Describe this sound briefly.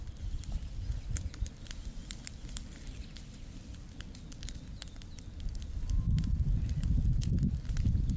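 Burning pile of dry leaves crackling, with sharp irregular pops and snaps.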